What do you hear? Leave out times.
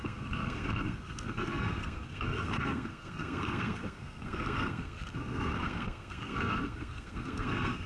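Sea kayak paddle strokes.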